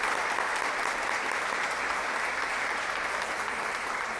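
Audience applauding: a dense patter of hand claps with some sharper single claps, growing sparser and fading toward the end.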